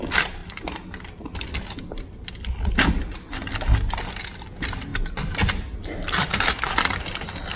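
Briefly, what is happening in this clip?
A whole roast rotisserie chicken being pulled apart by hand on aluminium foil: irregular crackles of skin and meat tearing, and the foil crinkling.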